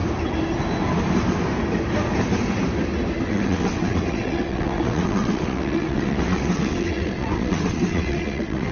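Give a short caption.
Tank cars of a freight oil train rolling past at speed: a steady rumble of steel wheels on rail with a regular clickety-clack as the wheels cross rail joints.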